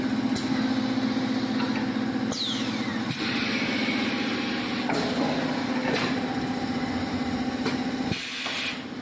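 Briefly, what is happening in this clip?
Automatic air fryer paper liner forming machine running: a steady motor hum under repeated clanks and knocks from the press, with patches of hiss and a few short falling squeaks.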